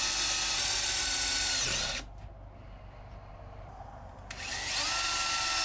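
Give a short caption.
Cordless drill boring down into the eye of an axe head to drill out the old handle, in two runs.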